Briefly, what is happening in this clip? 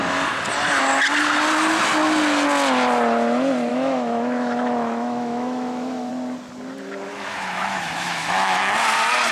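Rally car engines revving hard and falling back through tight turns, with tyres squealing and skidding. Several cars are heard one after another.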